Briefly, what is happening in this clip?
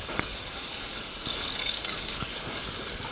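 Metre-gauge Nilgiri Mountain Railway carriage running on the line: a steady rumble and rattle of wheels and coach body.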